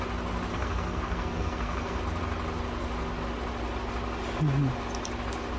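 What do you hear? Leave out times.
Steady low machine hum of room tone, like a running fan or small motor.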